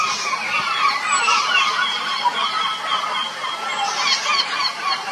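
A flock of waterfowl calling, many short calls overlapping continuously, then cutting off suddenly at the end.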